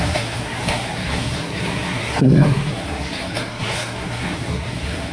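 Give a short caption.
A sponge scrubbing ceramic wall tiles and grout in quick back-and-forth strokes.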